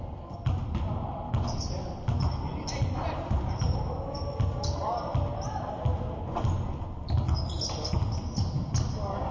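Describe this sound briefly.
Basketballs bouncing on a hardwood gym floor in a pickup game, with repeated thuds throughout, sneakers squeaking in short high chirps, and players' voices, all echoing in a large gymnasium.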